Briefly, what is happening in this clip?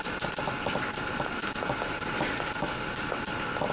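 Young red squirrel nibbling food off a fork on a plastic plate.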